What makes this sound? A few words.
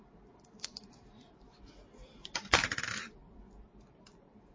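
metal knife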